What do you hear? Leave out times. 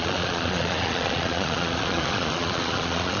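Steady rush of fast-flowing water pouring through a stone-banked channel.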